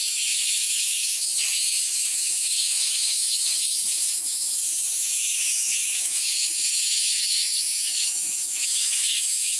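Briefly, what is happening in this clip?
Hand-held sandblaster gun hissing steadily as it blasts abrasive onto small rusty metal toy-car parts, stripping the rust and paint.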